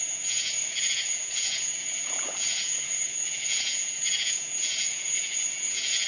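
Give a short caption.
Summer night chorus of insects and frogs.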